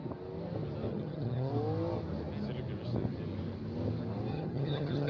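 Engines of several demolition derby cars running together, their pitch rising and falling as they are revved.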